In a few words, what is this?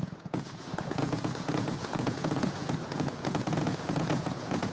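fireworks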